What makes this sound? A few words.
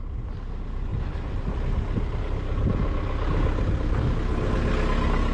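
excavator engine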